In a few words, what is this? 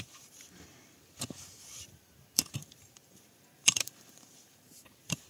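pickaxe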